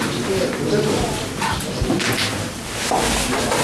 Chufut-Kale, cavetown, Bahkchsysaray, Crimea, Ukraine - In-& outside a 3-floor-cavelandscape
Chufut-Kale is one of 3 cavetowns in the area of 10kms around Bahkchsysaray, one of the last remaining settlements of Crimean Tatars, the local muslim minority.
The history of the cavetowns goes back into the 6th century, Byzanthine time, but no definite history is agreed on, even wikipedia the information on site diverge. It seems certain, that fron the 10th century on, the place was mainly populated by Alans, the most powerful Sarmantian tribes of Iranian decent, that adopted Christianity. The Tatar horde of Emir Nogai took over Bakhchsysaray in 1299, and at the turn of the 15th century Tatars settled Karaite (a Jewish Sekte) craftsmen in front of the eastern line of fortifications. The significance of Kyrk-Or, the original name, as a stronghold declined, and the Crimean Khan, Menglis-Girei, moved his capital to Bakhchsysaray. The old town remained a citadel of Bakhchsysaray and a place of incarceration for aristocratic prisoners. In the mid-17th century Tatars left Kyrk-Or.
16 July, 17:35